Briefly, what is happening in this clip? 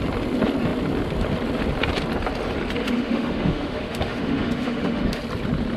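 Mountain bike ridden along a dirt trail: wind buffeting the microphone over the rumble of the tyres, with frequent rattles and knocks as the bike goes over bumps.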